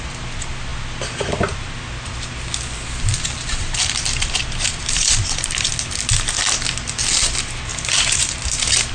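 Foil wrapper of a Bowman baseball card pack being torn open by hand, crinkling in a run of sharp, crackly rustles from about three and a half seconds in.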